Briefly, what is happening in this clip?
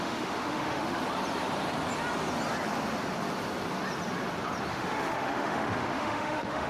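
Steady road traffic noise, swelling and fading slowly as vehicles pass.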